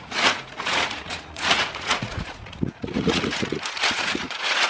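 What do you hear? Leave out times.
Large clear plastic bag crinkling and rustling in quick, irregular bursts as it is pulled and gathered off a bicycle frame.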